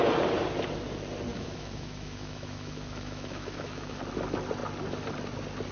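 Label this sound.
noise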